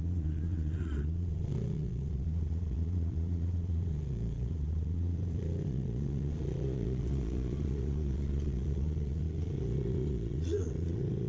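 Side-by-side UTV engine at low revs under load, rising and falling in pitch every few seconds as it is given throttle and eased off while crawling up a rocky trail.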